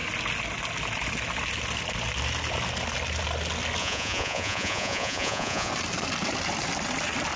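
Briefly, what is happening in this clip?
Stone fountain's water jet splashing into its basin.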